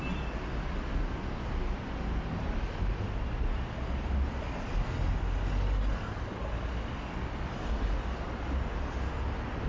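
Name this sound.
traffic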